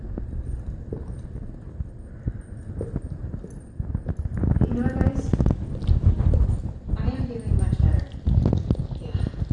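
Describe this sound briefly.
Two dogs licking and mouthing at each other's faces.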